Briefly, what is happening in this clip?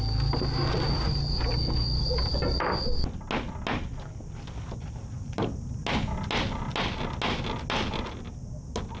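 Hammer blows on a wall of bamboo poles.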